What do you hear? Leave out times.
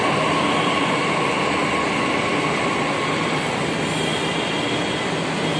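Delhi Metro Blue Line electric train pulling into the station and braking to a stop.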